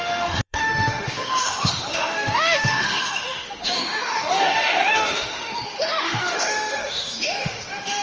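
Basketball court sound in an arena hall: a ball being dribbled on the hardwood floor, sneakers squeaking as players move, and players calling out. The audio cuts out briefly about half a second in.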